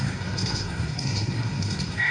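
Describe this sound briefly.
A bird calling in two runs of short, evenly spaced calls.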